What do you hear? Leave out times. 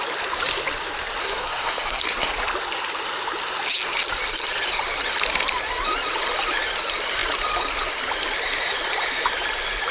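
Shallow river running over stones, a steady rippling flow, with a few short clicks and splashes standing out from it now and then.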